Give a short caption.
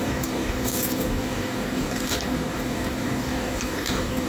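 Wet squishing and crinkling of a cream cheese block being squeezed out of its wrapper by hand, with scattered short clicks, over a faint steady hum.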